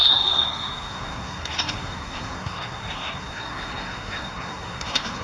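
A short, sharp whistle blast about a quarter of a second in, followed by a few faint clicks, over steady outdoor hiss.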